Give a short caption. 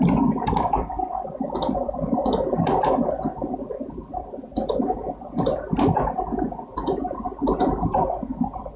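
Computer mouse and keyboard clicking at irregular intervals, often in small clusters, over a faint steady background hum.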